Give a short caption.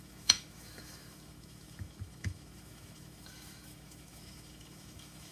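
Melted butter sizzling faintly in a frying pan as sugar is spooned in from a canister.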